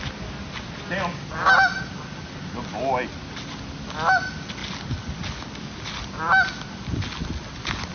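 A flock of Canada geese on the water honking, with several separate honks a second or two apart.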